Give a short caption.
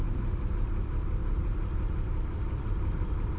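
Chenglong concrete mixer truck's diesel engine running steadily under way, heard from the driver's cab as a constant low rumble with a steady engine drone.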